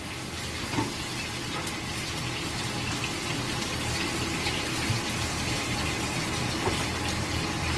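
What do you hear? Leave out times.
Water boiling hard in a steamer pot on the stove.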